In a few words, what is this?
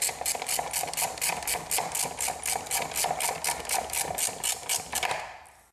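freewheel ratchet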